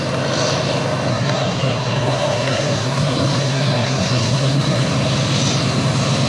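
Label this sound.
diesel locomotive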